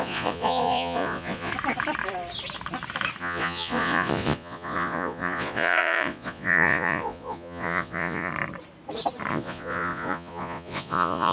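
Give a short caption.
Domestic chickens clucking, many short separate calls from a mixed flock of hens and roosters.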